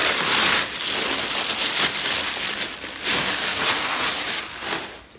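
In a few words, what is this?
plastic bag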